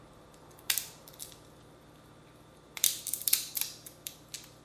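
Boiled crawfish shells cracking as they are peeled by hand: one sharp crack about a second in, then a quick run of crisp crackles and snaps around three seconds in.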